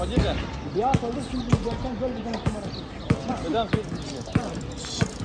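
A ball bouncing on a hard outdoor court surface, about eight sharp bounces spaced roughly two-thirds of a second apart, with voices between them.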